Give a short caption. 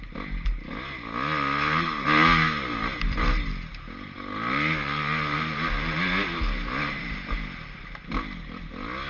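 Motocross bike engine heard on board while riding a dirt track, revving up and falling back again and again as the rider accelerates, shifts and backs off between bumps and corners.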